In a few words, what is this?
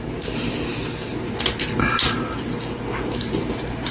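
plastic parts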